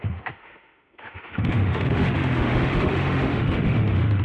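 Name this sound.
ATV engine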